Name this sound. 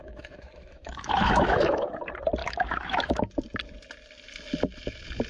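seawater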